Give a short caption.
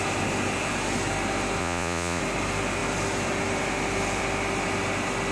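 Industrial bin-washing machine running: a steady mechanical hum with a few held tones over a constant hiss from its pumps, spray and conveyor, unchanging throughout.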